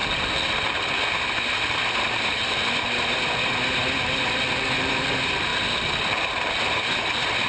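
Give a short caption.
Engine of a 500cc winged dirt-track racing car running hard at race pace, heard on-board.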